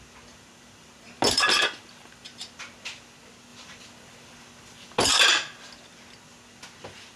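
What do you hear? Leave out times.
Stacked iron weight plates clanking against each other and the loading pin as a 155 lb Rolling Thunder stack is lifted and set down.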